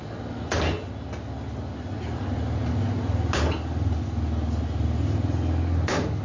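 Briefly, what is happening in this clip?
A meat cleaver chopping into a large hard-shelled green fruit on a wooden cutting board.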